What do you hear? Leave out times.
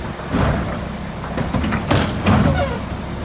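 Mack LE front-loader garbage truck with a Curotto-Can cart arm emptying curbside carts: repeated knocks and clatters of carts being grabbed, dumped and set down over the diesel engine.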